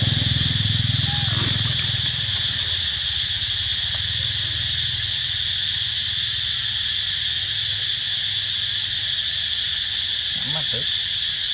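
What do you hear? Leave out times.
Steady, unbroken buzzing of an insect chorus, cicadas or crickets, droning at several high pitches at once.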